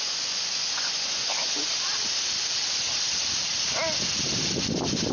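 Wood-chip mulch rustling and crackling as it is handled, a dense patch of crackle starting about four and a half seconds in, over a steady outdoor hiss. A few faint short chirps come earlier.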